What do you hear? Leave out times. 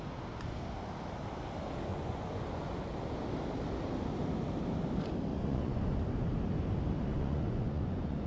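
Steady rush of ocean surf mixed with wind buffeting the microphone.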